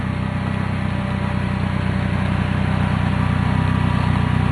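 Engine of a BMS Ranch Pony 1000 side-by-side UTV running steadily as it drives over dirt, getting gradually louder as it pulls up close.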